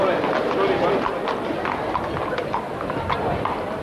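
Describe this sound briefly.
Horse's hooves clip-clopping at a walk on a paved street, an irregular clatter of hoof strikes over a crowd talking.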